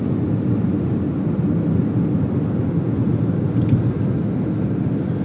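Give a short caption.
Steady low drone of road and engine noise inside a moving car's cabin.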